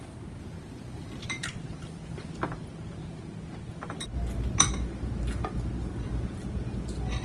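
Chopsticks clinking against a ceramic bowl: a handful of separate, sharp clinks, the loudest about five seconds in. A low steady hum comes in about four seconds in.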